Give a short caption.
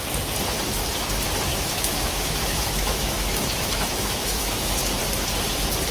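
Heavy rain beating steadily on a paved path: a dense, even hiss of drops striking the surface.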